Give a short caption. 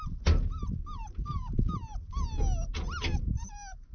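Dog yelping and whimpering in short, high cries that fall in pitch.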